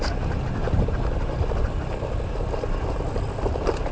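Honda Vario 125 scooter, a single-cylinder automatic, riding over a rough stony dirt track: a steady low engine and road rumble with scattered knocks and rattles from the bumpy surface.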